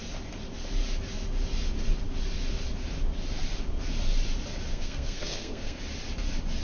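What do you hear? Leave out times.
Whiteboard duster being rubbed across a whiteboard: a long run of irregular scrubbing strokes as the writing is wiped off.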